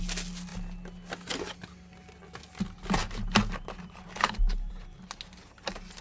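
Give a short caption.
Hands handling and opening cardboard trading-card boxes: crinkling and tearing of packaging with scattered taps and knocks.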